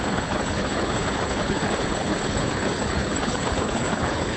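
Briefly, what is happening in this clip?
Skywalker RC plane's electric motor and pusher propeller running steadily in flight, heard through an onboard camera under a heavy, even rush of wind.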